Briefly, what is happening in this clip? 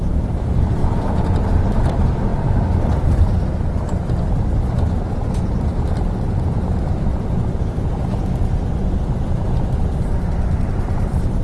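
Steady low road and engine rumble inside a coach bus cruising on a highway.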